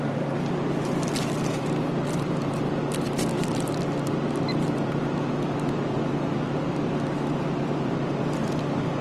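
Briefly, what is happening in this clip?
Frigidaire 12,000 BTU window air conditioner running on fan only.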